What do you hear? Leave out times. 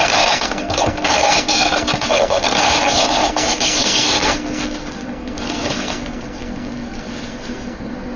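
Tape and clear plastic being peeled off a clear acrylic frame.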